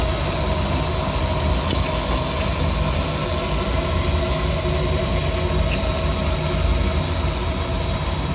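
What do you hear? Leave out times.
HO-scale brass PFM three-truck Climax model locomotive running along the track pulling log cars: a steady hum from its motor and geared drive, with a few faint clicks.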